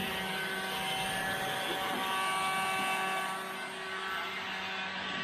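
Electric power sander running steadily as it scuffs the painted steel truck bed, giving the surface a tooth for the bed liner to grip. A constant motor hum with a rough sanding hiss over it.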